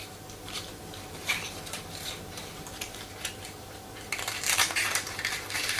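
A small white cardboard toy box being opened and handled by hand: scattered rustles and light clicks of card and paper, getting busier about four seconds in.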